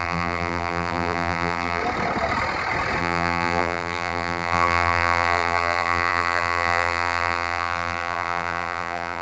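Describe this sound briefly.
JCB 3DX backhoe loader's diesel engine running steadily as the machine wades through shallow water, with water churning around the wheels.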